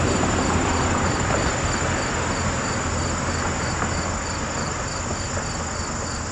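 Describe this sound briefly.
Outdoor summer insect chorus: a steady high-pitched shrilling with an evenly pulsing trill, as from crickets.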